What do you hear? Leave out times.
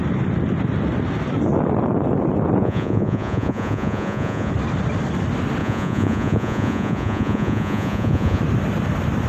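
Steady rushing wind buffeting the microphone of a camera carried on a moving bicycle.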